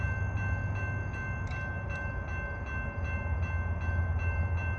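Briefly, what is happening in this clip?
An approaching Amtrak P32AC-DM diesel locomotive rumbles, louder as it nears.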